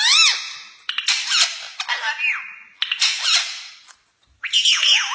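Indian ringneck parakeets chattering in a run of high, squeaky calls, about one a second, each sweeping up and down in pitch, with a short pause a little past the middle.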